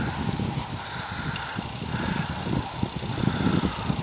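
Wind buffeting the microphone: a fairly quiet, irregular low rumble over faint outdoor background noise.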